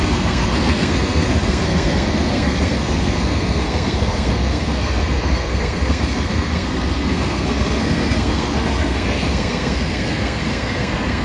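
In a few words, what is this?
freight train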